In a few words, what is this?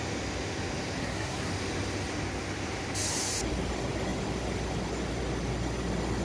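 machinery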